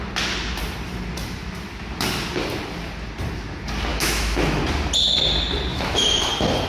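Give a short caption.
Irregular slaps and thuds of forearms and hands clashing in fast Wing Chun chi sao sparring, mixed with footfalls and brief high squeaks of shoe soles on a wooden floor, echoing in the room.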